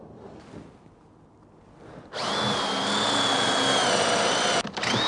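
Cordless drill boring a Forstner bit on an extension into a green conifer log, finishing drilling out its centre. The drill starts about two seconds in and runs steadily with a high whine, stops for a moment near the end, then starts again.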